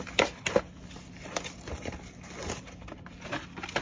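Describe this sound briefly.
Plastic packaging rustling and crinkling, with many small clicks.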